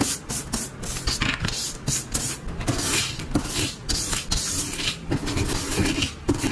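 Small plastic toy cleaning-set pieces handled and knocked together: a fast run of clicks, taps and scrapes.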